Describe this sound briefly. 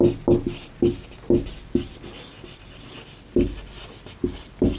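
Marker writing on a whiteboard.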